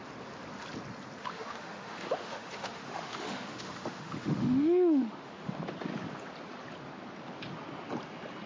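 Shallow river riffle gurgling and splashing around a kayak's hull as it runs downstream, with one short voiced call about four and a half seconds in.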